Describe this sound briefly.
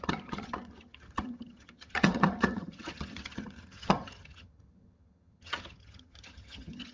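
Gloved hands working in a car's engine bay, moving rubber hoses, the wiring harness and plastic connectors: irregular small clicks, knocks and rustling with no steady rhythm.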